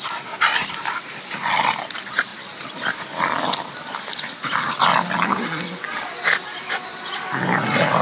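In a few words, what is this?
dog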